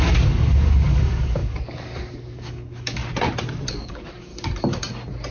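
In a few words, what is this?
phone handling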